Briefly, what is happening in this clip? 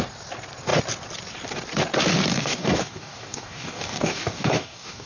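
Large cardboard mower box being handled and tipped up on end on a concrete driveway: a handful of irregular cardboard scrapes and thumps.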